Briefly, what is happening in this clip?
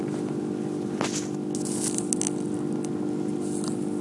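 Steady electric hum of aquarium equipment, such as the tank's filter or air pump, running.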